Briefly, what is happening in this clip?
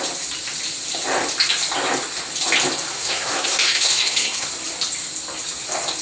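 Shower water running steadily and spraying onto a person's head and hair as they are washed, with scattered splashes and drips.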